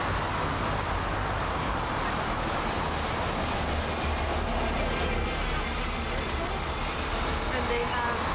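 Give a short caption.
City street traffic: cars and a double-decker bus passing on a wet road.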